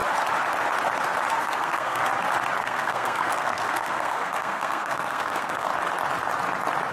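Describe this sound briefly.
A large audience clapping.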